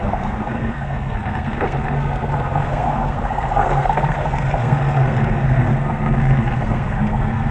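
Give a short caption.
River current rushing over a camera held underwater.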